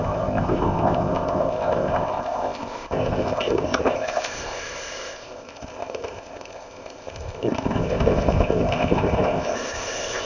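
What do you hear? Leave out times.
Scuba diver's exhaled breaths bubbling out of the regulator, heard underwater through the camera housing.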